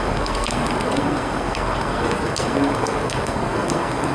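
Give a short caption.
Smouldering corn-masa tortilla crackling as it burns.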